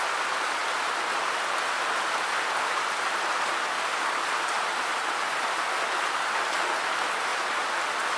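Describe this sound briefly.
Steady rain falling on wet concrete and ground, an even hiss with a few sharp ticks of single drops now and then.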